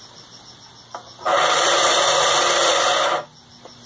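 RC speed boat's drive motor spinning its propeller out of the water in a short whirring run, starting suddenly about one and a half seconds in and cutting off about two seconds later.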